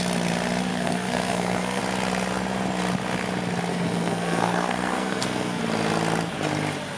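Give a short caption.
Kubota L3608 tractor's three-cylinder diesel engine, on a loud aftermarket exhaust, working hard while pushing soil. Its speed sags and picks up again many times.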